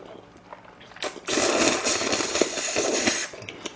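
A person slurping a mouthful of sauce-coated instant stir-fried noodles: a long, loud slurp starting about half a second in and lasting about two seconds, followed by quieter chewing.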